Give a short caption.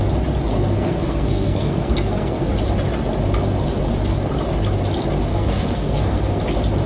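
Front-loading washing machine on its wash cycle: water sloshing as the drum tumbles the laundry, over a low motor hum that pulses evenly.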